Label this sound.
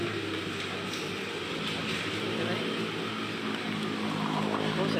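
backhoe engine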